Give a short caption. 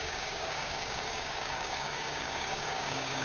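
Angle grinder with an abrasive cut-off disc cutting through the outer race of a large steel bearing.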